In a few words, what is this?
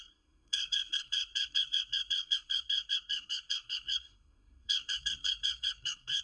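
parrot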